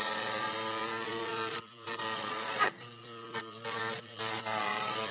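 Bench-mounted electric motor with a wire wheel on its shaft, running with a steady hum while a steel compass arm is held against the spinning wire brush, a scratchy scrubbing over the hum as rust and grime are brushed off. The hum sags briefly about two and a half seconds in and the sound drops out for moments a few times as the piece is shifted.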